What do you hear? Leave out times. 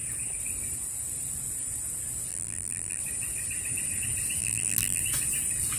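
Steady high-pitched insect drone, with a quieter rapid pulsing trill that comes and goes and a few sharp clicks.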